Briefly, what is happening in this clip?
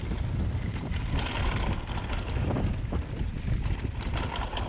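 Wind rushing over the microphone of a mountain bike descending a dirt trail at speed, with the tyres running over dirt and the bike rattling over bumps in many sharp clicks.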